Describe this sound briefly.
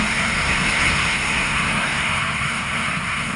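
Motorcycle being ridden at road speed: wind rushing over the onboard camera's microphone over the engine's running.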